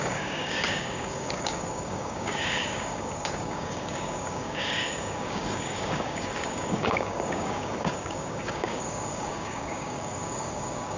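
Rainforest insect chorus trilling steadily at a high pitch, with a few short mid-pitched calls and several sharp clicks, the loudest about six and a half and seven and a half seconds in. The insect sound changes and grows louder about eight and a half seconds in.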